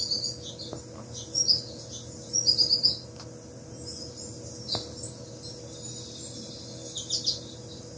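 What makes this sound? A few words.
bird song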